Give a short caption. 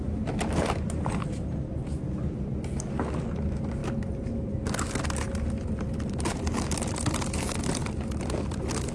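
Crinkly material being handled.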